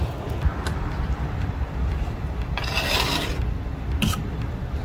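Mortar rasping against veneer stone: one longer scrape about three seconds in and a couple of short knocks, over a steady low rumble.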